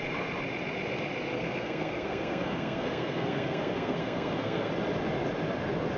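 Steady mechanical running noise of an RC Scania truck pulling a loaded low-loader trailer.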